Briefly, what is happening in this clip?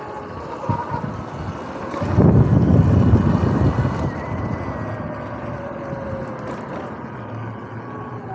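Electric dirt bike's motor whining, rising and falling in pitch as the bike speeds up and slows, with tyre noise.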